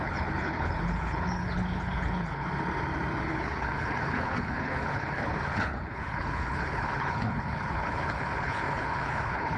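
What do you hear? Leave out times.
Heavy diesel engine running steadily at low revs, its low rumble wavering a little, with a constant high whine over it.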